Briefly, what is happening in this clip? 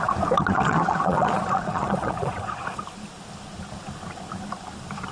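Small stream rapids rushing and splashing around a kayak running through them.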